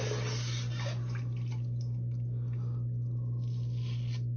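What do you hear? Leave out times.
Multi-blade cartridge razor, its blade about two years old, scraping through shaving cream and stubble on the cheek in short, irregular strokes, over a steady low hum.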